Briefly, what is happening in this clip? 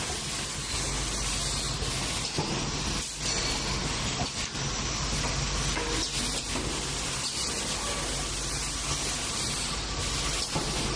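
Corrugated paper baking-tray forming machine running, a steady dense noise with a low hum underneath.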